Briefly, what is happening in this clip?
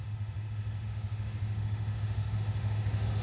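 Diesel freight locomotive horn sounding a long blast, two short blasts and another long blast.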